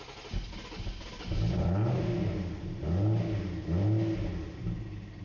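The N55 turbocharged inline-six of a 2013 BMW 335i catches after a hard start with the gas pedal held down. It rises and falls in pitch in three surges, then settles toward idle. The hard starting and stalling are what the technician suspects comes from a faulty 5-volt reference at the fuel rail pressure sensor, with misfires on several cylinders.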